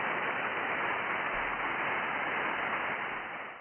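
Icom IC-7300 receiver hiss on 20-metre upper sideband with no station transmitting: steady band noise through the narrow SSB filter, cutting off just before the end as the radio switches over to transmit.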